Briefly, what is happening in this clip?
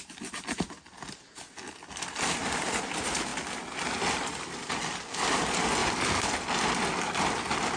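Plastic tarp rustling and crinkling as it is handled, with many small crackles.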